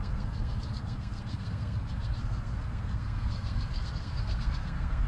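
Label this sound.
golf shot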